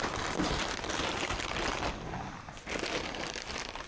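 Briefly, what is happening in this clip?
Plastic wrapping crinkling and rustling as a long wrapped rear-spoiler part is lifted and handled, with sharp crackles now and then.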